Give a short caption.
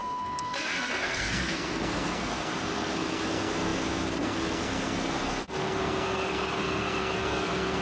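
A thump and a short beep.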